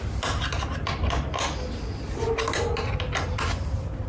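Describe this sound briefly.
Scattered light clicks and taps of small hand tools on metal fasteners and plastic as the bolts holding a Honda CRF250L dirt bike's radiator shroud are undone.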